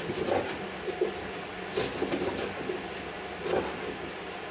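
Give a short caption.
Kitchen knife chopping fresh mallow leaves on a wooden cutting board: irregular knocks of the blade striking the board, about six sharper ones with softer taps between.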